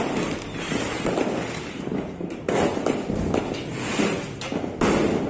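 Fireworks going off in quick succession: a dense, continuous run of bangs and crackles, with a louder burst near the end.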